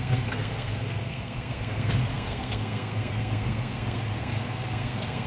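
Farm tractor's diesel engine running steadily as the tractor drives, heard from inside the closed cab as an even low drone.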